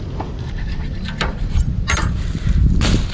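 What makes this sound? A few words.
machete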